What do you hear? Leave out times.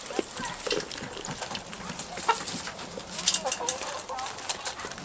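Hens clucking and calling among goats and chickens eating feed from metal bowls in straw. Many short clicks and knocks of feeding run throughout.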